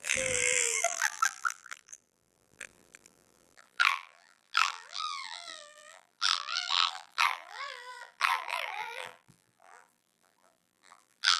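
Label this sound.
dog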